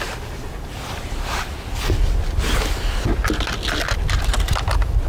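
Scattered rustling with light clicks and crunches, most of them clustered about three and a half to four and a half seconds in.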